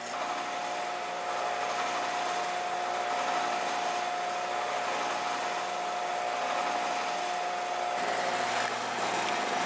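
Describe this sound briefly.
Shopsmith Mark V woodworking machine running steadily at speed, a steady high-pitched whine over a low hum and broad mechanical running noise.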